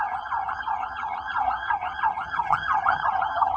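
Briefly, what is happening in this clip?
Police car siren in a fast yelp.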